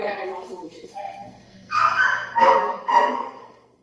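A dog barks three times in quick succession, loudly, in the second half.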